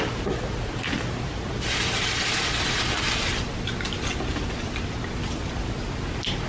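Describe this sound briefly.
Baby puffs shaken out of a plastic canister into a hand.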